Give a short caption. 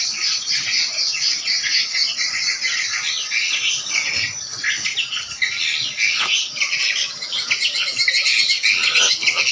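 Dense, high swiftlet chirping and twittering that goes on without a break, typical of the lure calls a swiftlet house plays from its tweeter speakers to draw edible-nest swiftlets.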